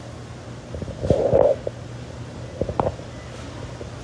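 Handling noise of hair-cutting tools: a cluster of soft knocks and clicks about a second in, the loudest near the middle of it, then a shorter cluster about three seconds in.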